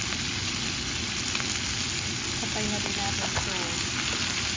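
Vegetables sizzling steadily in oil in a hot stainless steel wok, with a few sharp clicks as baby corn spears are added to the pan.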